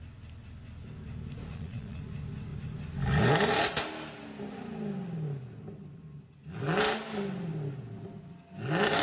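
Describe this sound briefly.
BMW E60 M5's S85 V10 engine free-revving through an aftermarket valved sports exhaust. It idles.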